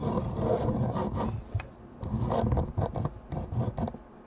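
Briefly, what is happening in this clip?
Handling noise from a small plastic model part and paintbrush being moved and rubbed on a cutting mat.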